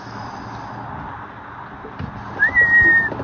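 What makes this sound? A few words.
bird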